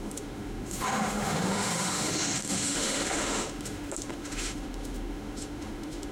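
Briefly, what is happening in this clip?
Hands handling small metal tools and parts on a tabletop: a few clicks.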